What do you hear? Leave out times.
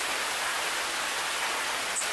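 Steady rain falling as an even hiss.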